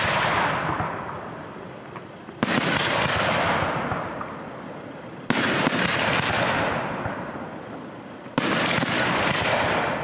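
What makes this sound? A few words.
fireworks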